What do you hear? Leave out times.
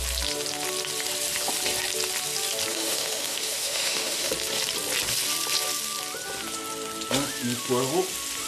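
Sliced onions sizzling in hot oil in a stone-coated nonstick wok, stirred with a wooden spoon that clicks and scrapes against the pan.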